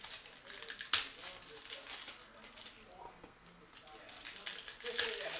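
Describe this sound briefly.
Foil wrappers of 2020-21 Upper Deck O-Pee-Chee Platinum hockey card packs being torn open and crinkled by hand, in irregular runs of sharp crackling rustles with quieter gaps between.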